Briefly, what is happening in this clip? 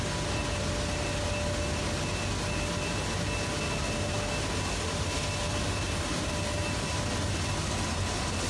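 EPDM rubber extrusion and microwave vulcanization line running: a steady machinery rush with a low hum and a few thin, steady whines.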